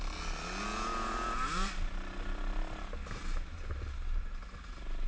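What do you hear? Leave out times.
125cc pit bike engine running under way on a dirt trail, over a heavy low rumble of wind on the helmet-mounted microphone.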